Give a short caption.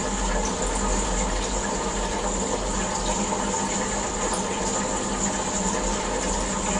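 Aquarium water circulating steadily: a continuous running-water sound with a faint steady hum under it.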